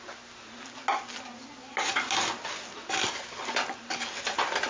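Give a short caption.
Wooden spatula stirring and scraping freshly cooked biryani rice in a metal pot, fluffing it after dum cooking. The scraping comes in irregular bouts with short pauses between.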